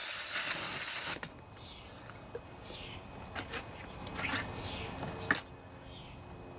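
A burst of spray hissing for about a second, clearing out the freshly tapped muffler bolt hole in the aluminum cylinder head, followed by a few light clicks and taps.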